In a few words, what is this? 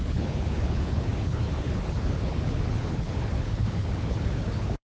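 noise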